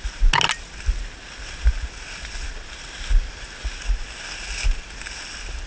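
Footsteps pushing through dry marsh grass and cattails, a dull thump at each stride under a faint rustle of stalks. About half a second in, a stalk sweeps across the microphone with a short, loud swish.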